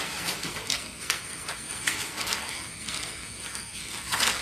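Colour paper crackling and rustling as hands fold and press its glued edges down: a run of small irregular crackles and clicks, loudest about four seconds in.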